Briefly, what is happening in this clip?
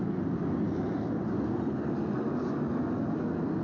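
A pack of BriSCA F1 stock cars racing on a shale oval, their V8 engines running together in a loud, steady mixed din.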